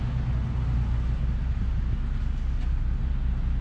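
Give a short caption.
Engine of a docked passenger ferry running at idle: a steady low throb with a fast, even pulse.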